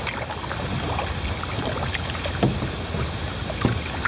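Kayak paddle strokes: water splashing and dripping off a double-bladed paddle, with a few short, sharp splashes in the second half, over a steady low rush of wind and moving water.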